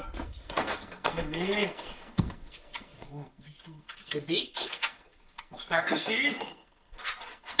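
Small hard objects clinking and jingling on a desk, with a bright metallic ringing cluster about five and a half seconds in, among a voice calling "Schau mal!"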